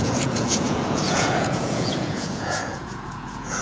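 Close, scratchy rubbing and scraping of loose dirt with a few faint clicks, as soil is dug and handled to uncover a metal detector target. It fades about three seconds in.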